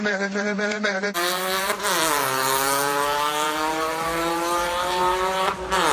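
Street-race launch: a car engine accelerating hard, its pitch dipping then climbing steadily for about three seconds before dropping off near the end. This follows a steady drone in the first second or so.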